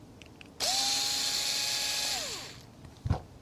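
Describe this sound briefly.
Small power screwdriver backing out two screws from an RC truck's transmission housing.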